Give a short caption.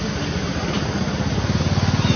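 A motor vehicle passes.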